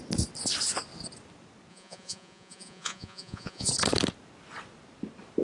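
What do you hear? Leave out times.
Rustling and rubbing handling noise on a wired earbud microphone as it is touched and moved.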